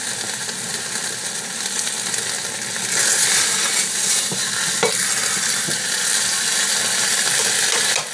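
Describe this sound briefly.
Scrambled eggs sizzling in a frying pan while a spatula stirs and scrapes them, with a few sharp knocks of the spatula on the pan.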